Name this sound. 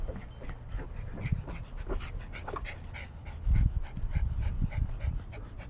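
dog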